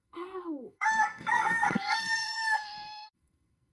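A girl's voice making a loud, high-pitched, rooster-like call. A short falling hum comes first, then about a second in a held squealing note starts and breaks off suddenly after about two seconds.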